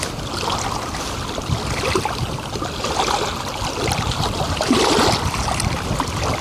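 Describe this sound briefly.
Wind and small waves lapping at the shore of a reservoir, a steady rushing wash with a few brief louder gusts.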